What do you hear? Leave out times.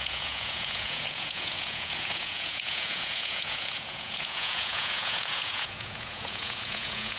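Neem-flower rice-batter fritters frying in hot oil in a kadai: a steady sizzle full of small sharp pops.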